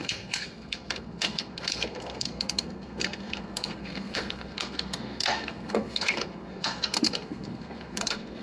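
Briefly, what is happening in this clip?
Hand ratchet wrench clicking in short, irregular runs while tightening the bolts that hold an ignition coil in place.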